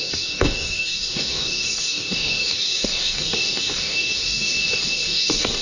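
Footsteps and scattered knocks on bare rock, the loudest knock about half a second in, over a steady high-pitched background hiss with a thin steady tone.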